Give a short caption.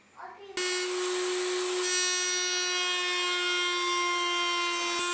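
Table-mounted router running at full speed with a bearing-guided trim bit, cutting wood along a clamped template.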